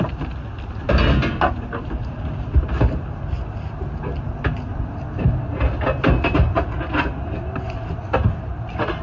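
Irregular knocks, bumps and clatters from inside a cargo van as a man climbs in, kneels on the wooden floor and handles the llama's lead at the metal railing. The loudest knocks come in a cluster about one and a half seconds in and again in a quick run near the middle.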